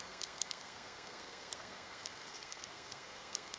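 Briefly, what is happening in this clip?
Ragdoll cat playing with a plastic drinking straw: scattered bursts of light ticking, scratching and rustling from the straw and the cat's paws and claws on a wooden floor.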